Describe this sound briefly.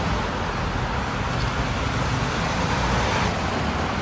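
Road traffic passing, cars and a small delivery truck, a steady rumble of engines and tyres.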